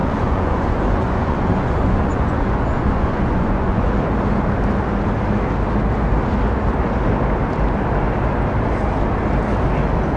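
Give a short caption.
Steady low drone of a Project Q-040A river cruise motor ship's engines passing close by, with a faint hum over a constant outdoor rumble.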